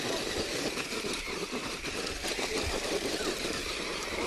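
Radio-controlled off-road buggy's motor running steadily as it climbs a gravel slope, with a few short rises and falls in pitch.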